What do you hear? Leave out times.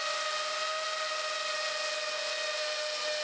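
Brushless motors and propellers of an FPV quadcopter, heard from its own onboard camera: a steady high-pitched whine that bends up and down with the throttle.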